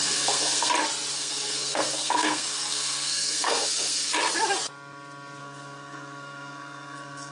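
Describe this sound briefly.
Quick-release bar clamps clicking and knocking as they are handled and tightened on glued pine blocks.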